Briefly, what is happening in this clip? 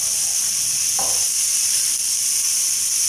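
Chicken and vegetable skewers sizzling steadily in a ridged grill pan, with a few short knocks and clinks of containers and utensils.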